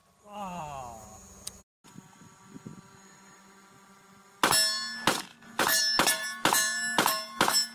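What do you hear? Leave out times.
Rifle shots fired at steel targets, each hit answered by a metallic clang and ring from the steel plate. Single shots come first.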